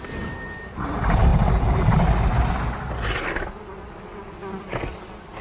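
Flies buzzing, and a deep, rumbling dinosaur growl made for a Tyrannosaurus rex. The growl starts about a second in and lasts about two seconds; it is the loudest sound here.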